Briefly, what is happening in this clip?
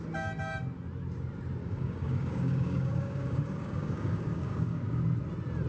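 Parade vehicles passing slowly with their engines running low, and short horn toots over them.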